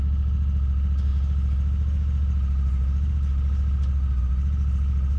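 A vehicle engine running steadily: a loud low pulsing rumble with a faint steady whine above it.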